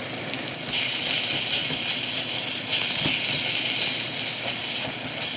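Food sizzling and hissing as it cooks on the stove, growing louder about half a second in and cutting off abruptly near the end.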